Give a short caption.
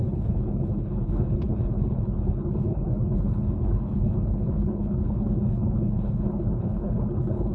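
Road noise inside a moving car at highway speed: a steady low rumble of tyres and engine with a constant low hum.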